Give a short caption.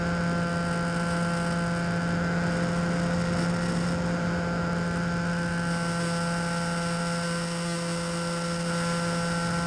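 Bixler 2's electric pusher motor and propeller droning steadily in flight, picked up by a camera on the plane's nose.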